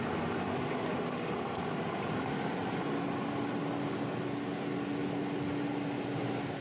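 4x4 pickup truck's engine revving hard under load as it pushes through deep mud, held at a high pitch that steps up a little about two and a half seconds in, fading gradually as the truck pulls away.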